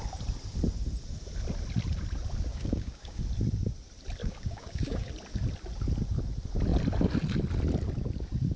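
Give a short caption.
Wind and river water buffeting an outdoor camera microphone.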